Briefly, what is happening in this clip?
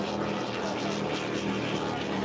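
Offshore racing powerboat's engines running at full speed in a steady low drone, with the hiss of spray and water.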